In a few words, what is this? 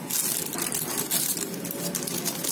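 plastic bag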